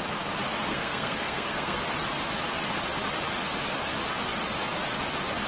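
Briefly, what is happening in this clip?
Heavy rain falling as a steady, even hiss.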